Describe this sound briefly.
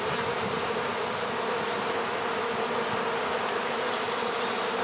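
Steady buzzing hum of a mass of honeybees in the air around a newly hived colony, the bees orienting to their new hive and finding their way in.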